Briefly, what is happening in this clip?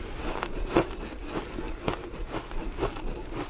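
Shaved ice crunching and crackling as it is chewed, a dense run of small irregular cracks and clicks.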